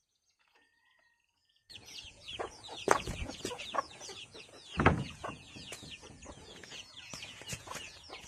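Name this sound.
chicken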